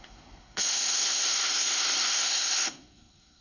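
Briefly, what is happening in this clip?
Compressed air venting from a pneumatic valve actuator.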